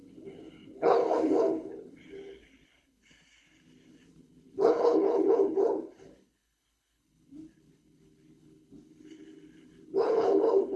Sound effects > Animals
ANMLDog-Samsung Galaxy Smartphone, CU Aggessive Dog Barks, Snarls, Inside Window Nicholas Judy TDC
Aggressive dog barks and snarls outside a window at interior perspective. Performed by Brionna's dog, Avery.